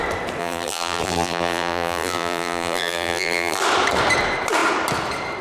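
Badminton doubles rally: rackets strike the shuttlecock in sharp hits at irregular intervals, with short high squeaks of court shoes on the mat between them. Each hit echoes in the sports hall.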